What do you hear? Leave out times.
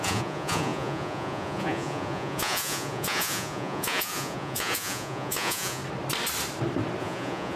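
Staple gun firing staples in quick runs of sharp snaps with short pauses between, fastening wire mesh to a wooden frame.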